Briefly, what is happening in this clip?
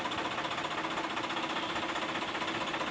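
Swaraj 960 tractor's diesel engine running steadily with a rhythmic mechanical clatter.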